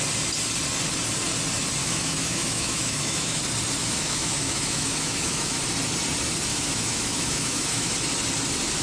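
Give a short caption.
Hot tea poured in a thin stream from a glass teapot into a plastic jug: a steady trickling hiss.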